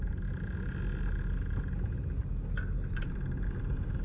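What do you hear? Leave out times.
Boat engine running steadily.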